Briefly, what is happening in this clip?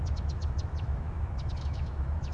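Steady shortwave static hissing from a Tecsun PL-660 portable radio as it is tuned between stations, with no broadcast coming through. Birds chirp briefly and repeatedly over it.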